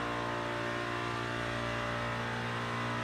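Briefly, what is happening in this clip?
Four scroll compressors of a Multistack modular water chiller running together at full stage. The sound is a steady hum and whine that slowly swells and fades in a wavering beat.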